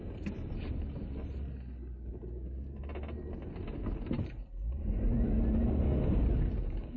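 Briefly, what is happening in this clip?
Jeep Wrangler JK Rubicon's V6 engine working under load in four-low with both axle lockers engaged, crawling at walking pace up a steep, rutted, snowy climb.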